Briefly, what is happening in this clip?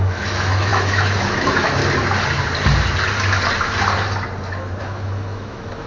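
Kitchen sink tap running, with hands rinsing under the stream.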